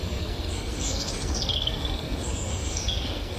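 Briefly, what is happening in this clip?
Several forest birds singing and calling over one another in summer, with a steady low rumble underneath.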